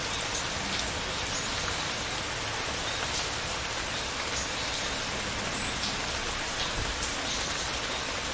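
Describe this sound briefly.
Steady rain falling.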